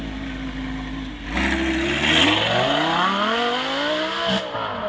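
Audi R8 sports car engine pulling away hard. It runs low and steady at first, then about a second and a half in the revs rise sharply and keep climbing, with a short drop in pitch near the end.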